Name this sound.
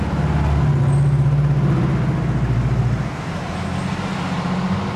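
car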